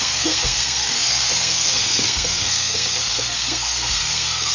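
Diced carrots and potatoes sizzling steadily in a smoking-hot stainless steel pan as metal tongs stir them.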